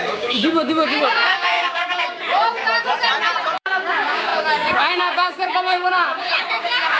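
A crowd of many people talking over one another at once. About three and a half seconds in, the sound breaks off for an instant.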